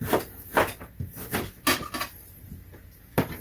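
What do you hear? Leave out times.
Kitchen knife slicing raw pork on a wooden cutting board.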